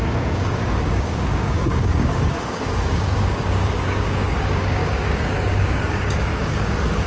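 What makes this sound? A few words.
tractor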